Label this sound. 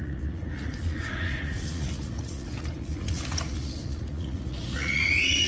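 child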